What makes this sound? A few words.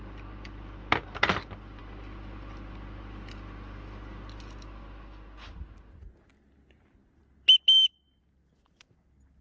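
whistle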